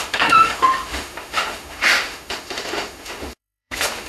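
Footsteps and door handling as someone goes to answer the front door: scattered knocks and clicks, with a couple of short squeaks about half a second in. The sound drops out entirely for a moment near the end.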